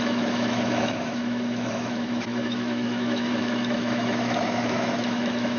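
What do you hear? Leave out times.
Drilling machine's motor running steadily with a hum, its stubby brad point bit boring test holes into small wood blocks; the cutting comes and goes as a rushing noise over the hum as each hole is drilled.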